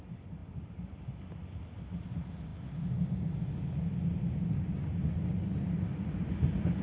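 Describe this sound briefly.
Blue low-floor tram approaching and passing close by on snow-covered rails.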